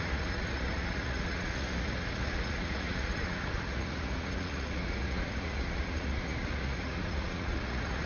On the platform, Train traveling through, Trains arrive at the station, Binaural recordings, Zoom H4n+ Soundman OKM II
Yilan County, Taiwan, 7 November